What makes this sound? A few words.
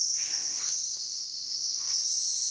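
insects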